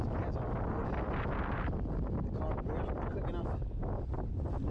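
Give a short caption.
Strong wind buffeting the microphone in a steady low rumble, with frequent short knocks and rattles from a mountain bike rolling over uneven stone flagstones.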